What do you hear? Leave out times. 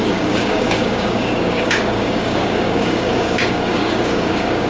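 Interior running noise of a 1981 Kawasaki subway-surface trolley car in motion: a steady rumble and hum.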